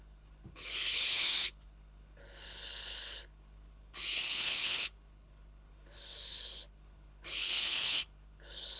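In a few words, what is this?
barn owl chick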